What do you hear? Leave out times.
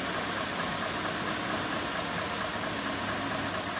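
Heavy diesel engine running steadily.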